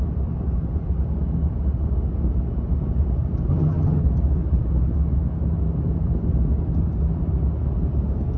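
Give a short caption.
Steady in-cab drone and low rumble of a 2023 Ram 2500's 6.7-litre Cummins turbo-diesel and the road, engine braking in fourth gear at about 57 mph on a long downgrade while towing a heavy trailer, with the turbo exhaust brake holding the speed.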